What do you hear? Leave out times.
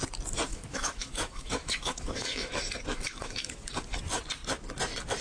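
Close-miked crunchy chewing of chili-coated food strips: a dense run of wet crunches and crackles, with a bite or two as more pieces go in.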